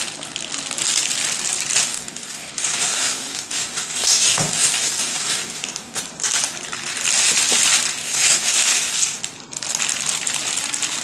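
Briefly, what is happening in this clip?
Plastic mailing bag crinkling and rustling irregularly as it is cut and pulled open, with many short sharp crackles.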